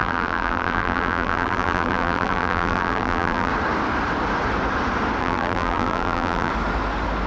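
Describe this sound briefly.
UK ambulance siren on a fast yelp from a Mercedes-Benz Sprinter ambulance, sweeping rapidly up and down in pitch over and over.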